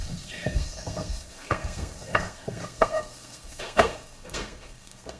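Omelette eggs cooking in a frying pan with a light sizzle, while a utensil scrapes and knocks against the pan about six times.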